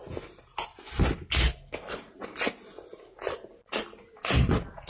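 A person chewing a mouthful of kebab sandwich, with a string of short wet smacks and crunches, about two a second, the loudest a little over a second in and near the end.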